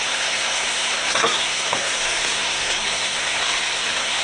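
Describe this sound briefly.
Chopped onions and bell peppers sizzling steadily in hot olive oil in an enamelled cast-iron pot, with a few faint knocks now and then.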